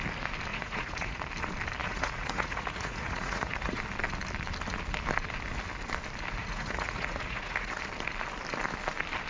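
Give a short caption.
Bicycle tyres rolling over a loose gravel surface: a steady, dense crackle of stones.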